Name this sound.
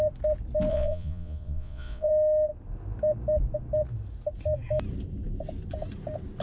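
pickup truck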